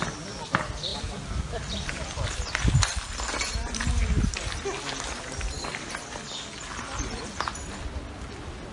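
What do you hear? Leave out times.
Outdoor ambience with indistinct voices in the background and irregular low thuds and short clicks.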